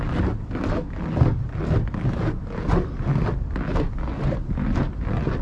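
Footsteps on a snow-covered path at a steady walking pace, about two steps a second, over a low rumble.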